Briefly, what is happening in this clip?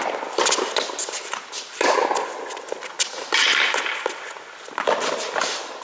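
Tennis rally on an indoor hard court: sharp pops of balls struck by rackets and bouncing, with players' footsteps, echoing in the hall.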